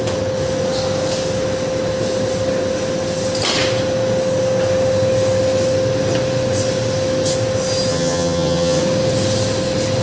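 Steady machine hum with a constant mid-pitched whine, and a single sharp click about three and a half seconds in.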